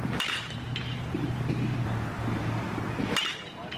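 A baseball bat hitting pitched balls twice in batting practice, two sharp cracks about three seconds apart, each with a brief ring. A steady low hum runs underneath.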